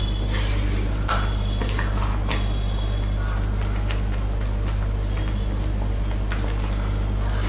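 Wooden spoon stirring a thick jute-leaf sauce in an aluminium pot: soft wet squishing with light scattered clicks of the spoon on the pot and one sharper knock about one and a half seconds in, over a steady low hum.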